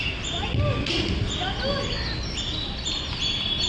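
A football struck on artificial turf: a sharp thump just under a second in, then a lighter knock a moment later. Birds chirp over and over in the background.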